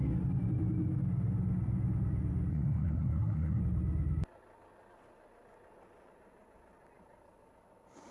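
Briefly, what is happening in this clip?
Motorcycle engine running under way with wind and road noise, picked up by a microphone inside the rider's helmet.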